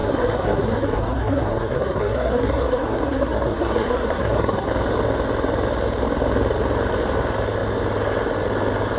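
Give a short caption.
Bell 412EP twin-turboshaft helicopter running on the ground with its rotors turning, a steady turbine whine over the rotor noise with no change in pitch.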